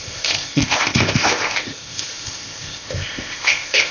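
Scattered clinks and taps of a metal spoon and utensils against a steel cooking pot, a handful of short sharp knocks with a little cluster near the end.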